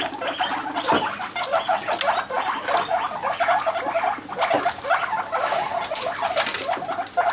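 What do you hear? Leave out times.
Guinea pigs making a rapid run of short squeaks and chatters.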